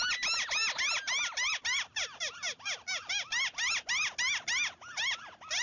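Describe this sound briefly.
Lure recording of white-browed crake calls.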